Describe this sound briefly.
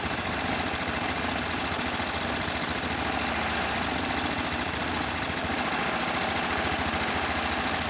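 Quad bike (ATV) engine idling steadily.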